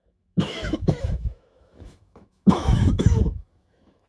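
A man coughing into his fist in two bouts: the first about half a second in, two hacks close together, the second just under three seconds in, each lasting about a second.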